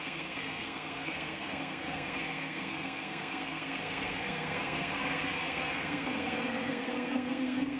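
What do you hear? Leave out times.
Airbus A220-300's Pratt & Whitney PW1524G geared turbofans running at taxi idle as the jet rolls past: a steady whine over a hum.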